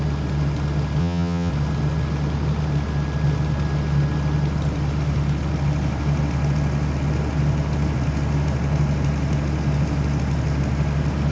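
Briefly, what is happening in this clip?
Diesel engine of a truck-mounted log loader running steadily, a low continuous hum.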